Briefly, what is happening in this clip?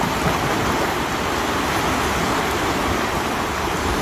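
Fast, swollen river rushing steadily, with wind buffeting the microphone in uneven low gusts.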